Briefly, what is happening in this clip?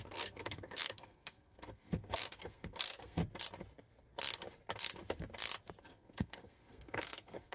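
Ratchet wrench with a short 14 mm socket clicking in quick, uneven strokes as it loosens a brake booster mounting bolt.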